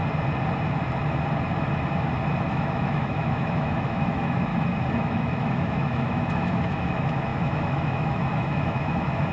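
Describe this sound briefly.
Cabin noise of a Boeing 777-300ER in flight, heard from a window seat beside the wing: the loud, steady drone of the GE90 engines and airflow, with a low hum and several steady tones.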